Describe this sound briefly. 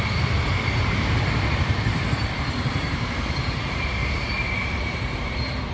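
A train passing.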